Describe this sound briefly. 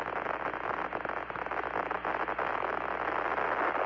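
Radio static on the Apollo 11 air-to-ground voice link.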